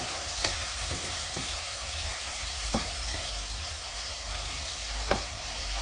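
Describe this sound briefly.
Vegetables sizzling in a metal frying pan, the hiss slowly dying down, while a wooden spoon stirs them with scattered sharp knocks and scrapes against the pan.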